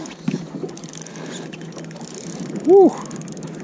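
Spinning reel being cranked, its gears turning with a ratcheting sound, as a small hooked smallmouth bass is reeled in. A short, loud shout of "Woo!" about three seconds in.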